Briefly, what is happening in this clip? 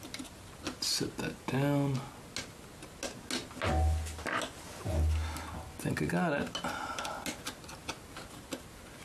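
Irregular small clicks and taps of fingers handling laptop motherboards and working the side clips of a memory module (RAM stick), with a few sharper clicks standing out.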